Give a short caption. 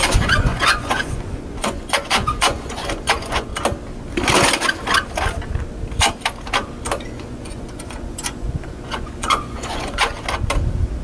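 Toro SnowHound 20 snowblower being pull-started cold, with repeated pulls on the recoil starter giving irregular clicks and clatter. The engine does not catch.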